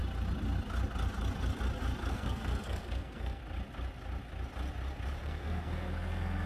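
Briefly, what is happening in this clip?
Engine of a Hoàng Giai HJ18B wheel loader running under work with a fast, even low throb.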